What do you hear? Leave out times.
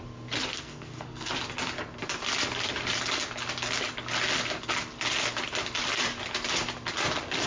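Plastic wrapping of a Foley catheter kit crinkling and rustling as the package is opened.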